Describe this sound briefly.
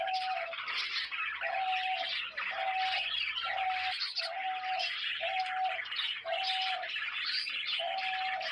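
Diamond dove cooing.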